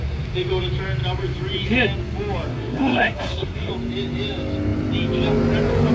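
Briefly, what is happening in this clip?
Dirt-track race cars running laps together, their engines a steady drone that swells and eases as the field goes around.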